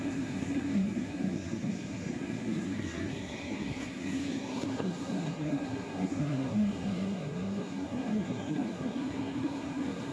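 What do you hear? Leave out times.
Chinese diesel air heater running at full output, its combustion fan and burner giving a steady hum, with indistinct voices in the background.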